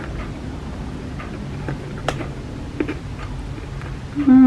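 Soft irregular clicks and crunches of chewing a yogurt-covered pretzel with the mouth closed, one sharper click midway. Near the end, a long hummed "mmm" while tasting.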